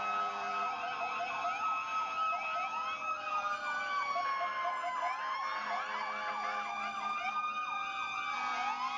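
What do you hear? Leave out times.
Sirens of several fire trucks and emergency vehicles sounding together: slow rising-and-falling wails overlapped by many fast yelps.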